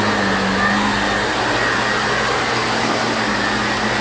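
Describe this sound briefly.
Shark upright vacuum cleaner running steadily on carpet, its motor hum wavering a little in pitch as the head is pushed back and forth.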